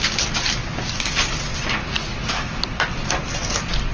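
Irregular crinkling and crackling of a transparent adhesive film dressing (Tegaderm) and its backing as gloved hands handle it and lay it on the skin.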